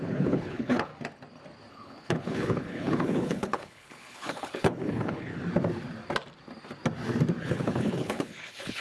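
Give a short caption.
Skateboard riding a mini ramp with metal coping.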